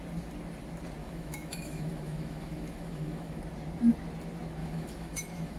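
Metal spoon clinking against a ceramic soup bowl: a couple of quick clinks about a second in and again near the end. About three and a half seconds in, a spoonful is taken into the mouth with a short low mouth sound, the loudest moment. A steady low hum lies under it all.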